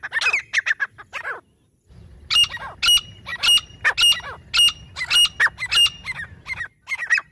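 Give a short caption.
Grey francolins calling.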